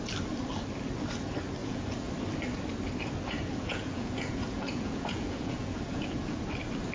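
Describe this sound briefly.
Close-miked chewing of French fries, with frequent short wet mouth clicks and smacks.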